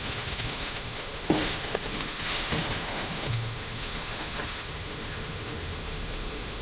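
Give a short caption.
Goat blood poriyal still sizzling in a nonstick frying pan after the stove has been switched off, the sizzle slowly dying away.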